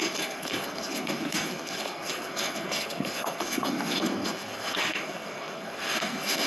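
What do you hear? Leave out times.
Irregular light clicks and scrapes of a screwdriver and wire terminals being handled at a motorcycle battery terminal.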